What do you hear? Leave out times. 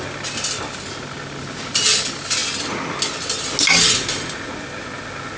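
Thin metal layers of a flat, star-shaped wind spinner clinking and scraping against each other as it is handled: a few scattered rattles.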